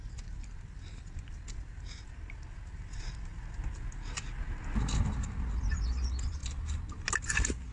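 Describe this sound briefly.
Light clicks and clatter of small metal engine parts being handled.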